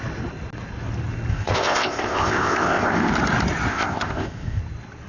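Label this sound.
boat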